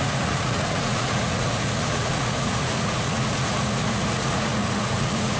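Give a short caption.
Claas Lexion 670 combine harvester at work, its engine and threshing machinery running with a steady, loud drone as it picks up windrowed chicory seed crop with a draper pickup.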